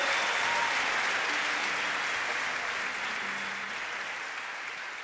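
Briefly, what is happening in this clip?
A large concert audience applauding steadily, with a few voices calling out over the clapping.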